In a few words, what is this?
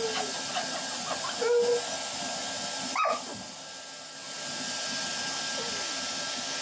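hair dryer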